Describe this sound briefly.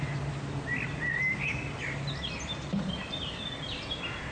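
Small birds chirping and twittering on and off, over a low steady hum.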